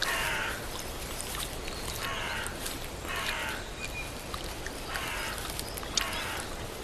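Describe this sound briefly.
Lynx feeding on prey.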